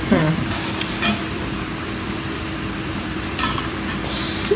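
A few light clicks and knocks of things handled on a table, including a purple insulated tumbler picked up, over a faint steady hum.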